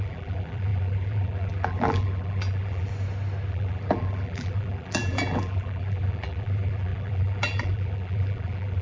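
Light metallic clinks from kitchen utensils: a stainless steel slotted skimmer and tongs knocking against each other and the pot as boiled instant noodles are drained. About five short clinks come spread out, the loudest near the end, over a steady low hum.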